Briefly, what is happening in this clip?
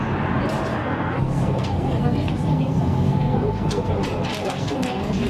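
Indistinct voices talking in a busy shop, with a few short clicks and knocks from handling at the counter.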